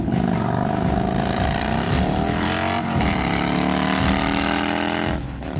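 Motorcycle engines accelerating hard down a drag strip, the engine pitch climbing, dipping once about two and a half seconds in and climbing again. The sound changes abruptly near the end.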